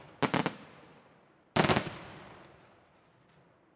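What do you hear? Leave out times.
Senatore Fireworks aerial shells bursting one after another, about seventeen sharp bangs at uneven intervals.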